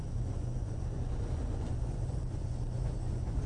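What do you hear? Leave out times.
Semi truck's diesel engine running while driving, heard from inside the cab.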